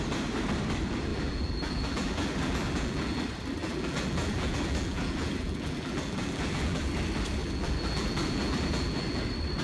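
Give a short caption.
A long freight train of EWS bogie hopper wagons rolling past: a loud, steady rumble and clatter of wagon wheels on the rails.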